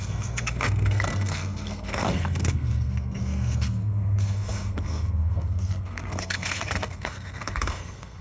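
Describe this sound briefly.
Glossy paper pages of a large softcover book being turned and handled, rustling and flapping several times.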